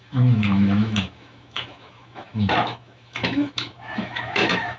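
Close-up eating sounds from people eating with their fingers: chewing and lip-smacking heard as a series of short, sharp clicks. A brief hummed "mm" comes about half a second in.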